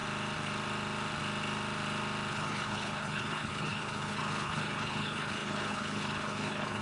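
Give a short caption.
1985 Craftsman II rear-engine riding mower's 11hp single-cylinder Briggs & Stratton engine running steadily on gasoline on its first run after three years of sitting.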